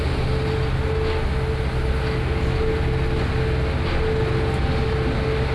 Baosang Rd., Taitung City - Road Construction
Road construction noise, Binaural recordings, Zoom H4n+ Soundman OKM II ( SoundMap2014016 -10)
Taitung County, Taiwan, January 2014